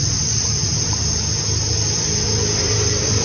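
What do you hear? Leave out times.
Insects droning in a steady high-pitched chorus, over a steady low rumble.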